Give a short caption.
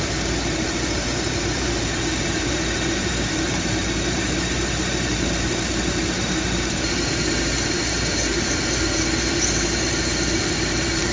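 Small cue lathe motor running steadily, with a constant hum, while a sanding block and sandpaper are held against the spinning cue tip to shape it.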